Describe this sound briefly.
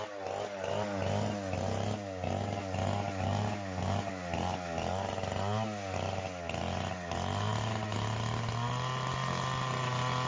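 Soviet Druzhba-4 single-cylinder two-stroke chainsaw started for the first time after long storage: a few short bursts as it is pulled over.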